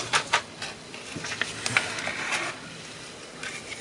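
Cut pieces of patterned paper being handled and laid down on a card: faint rustling with a few light taps.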